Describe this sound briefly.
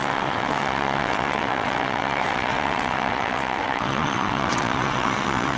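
Steady hum of distant road traffic, with no single vehicle standing out.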